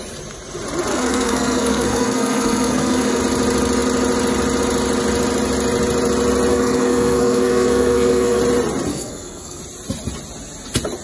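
Richpeace two-head CNC leather sewing machine running as it stitches a diamond quilting pattern: a steady mechanical hum with a constant tone. The hum sets in about a second in and drops away about nine seconds in, leaving a quieter run with a few sharp clicks near the end.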